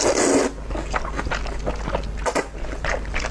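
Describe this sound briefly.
Close-miked eating of rice-noodle soup: wet chewing and mouth clicks throughout, broken by several longer slurps of noodles and broth.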